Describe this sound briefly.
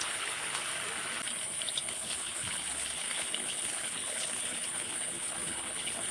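Spring rolls deep-frying in hot oil.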